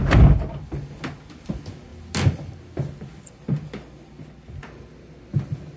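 An interior door being opened, with two sharp knocks about half a second apart near the start, then scattered soft footsteps on a wooden floor.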